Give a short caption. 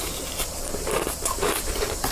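Close-miked biting and chewing of soft, powdery ice dusted with matcha powder: a dense, irregular run of crisp crunches, many small cracks close together, with no pause.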